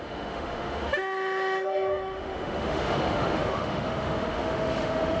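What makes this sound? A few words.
diesel locomotive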